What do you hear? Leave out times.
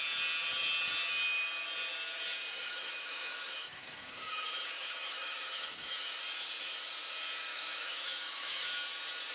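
Evolution Evosaw 355 metal-cutting chop saw with its 355 mm carbide-tipped blade sawing through 25 × 50 mm steel box section.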